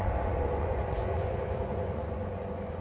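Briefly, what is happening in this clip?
Low rumble of a passing vehicle, slowly fading. A few faint, brief bird chirps sound over it.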